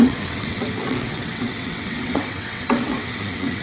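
A metal spoon stirring carrots, peas and potato pieces in an aluminium pot of hot water, knocking against the pot a few times, over a steady hiss.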